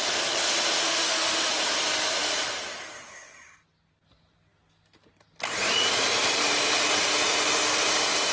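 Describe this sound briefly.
Electric hand mixer on an Olsenmark stand mixer base running with its beaters spinning in an empty steel bowl, a steady motor whir.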